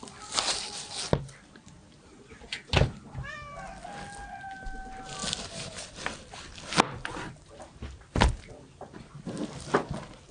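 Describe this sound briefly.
A knife cutting through raw meat and fat on a wooden board: wet slicing and tearing with knocks of the blade on the board.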